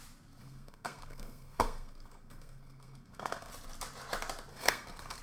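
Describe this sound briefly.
Plastic packaging and foil card-pack wrappers of 2020 Panini Select football packs crinkling and tearing as the mega box is opened and packs are ripped, in bursts that come and go. A few knocks on the counter.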